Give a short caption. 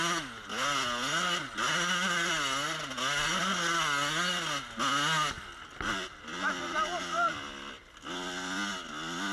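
1986 Kawasaki KX125's two-stroke single-cylinder engine revving up and down over and over as the bike is ridden.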